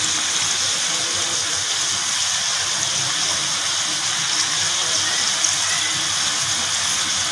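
Shredded cabbage, egg and chicken sizzling steadily in oil in a wok, a soft even hiss like light rain.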